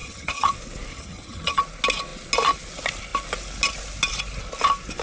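A metal spoon stirring onions frying in oil in a pressure cooker: a dozen or so irregular scrapes and ringing clinks against the metal pot over a faint sizzle, as the onions brown.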